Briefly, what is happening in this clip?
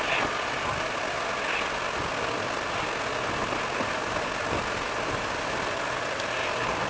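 Steady in-car driving noise of a car on a wet road, engine and tyre noise picked up inside the cabin by a windscreen dashcam.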